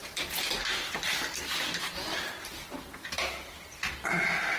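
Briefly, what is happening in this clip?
Irregular sharp clicks, taps and short scrapes of a screwdriver and a plastic wall-socket mechanism with its metal mounting frame being worked into a flush wall box and pressed into place.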